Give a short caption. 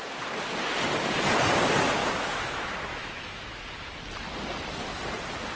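Ocean waves breaking and washing up on a shore.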